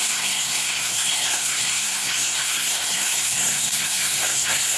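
Tomatoes, onions and garlic frying in oil in a stainless steel pan: a steady, soft sizzle, with a faint click at the very start.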